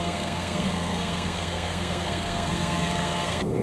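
A power tool's motor running steadily next door, a continuous hum with a steady pitch, cutting off suddenly shortly before the end.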